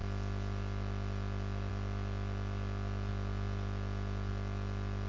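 A steady, unchanging low electrical hum with a faint buzz on top.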